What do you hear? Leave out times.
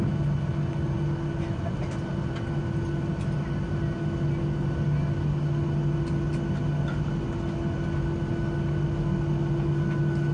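Cabin noise inside a Boeing 737-700 with CFM56-7B engines during the landing rollout, heard from a seat over the wing. A loud roar of engines and wheels on the runway eases as the jet slows.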